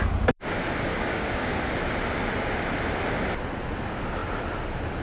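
Husqvarna Norden 901's parallel-twin engine running under wind noise for about a second, then a sudden cut to the steady rush of river rapids and a waterfall, loud at first and fading down.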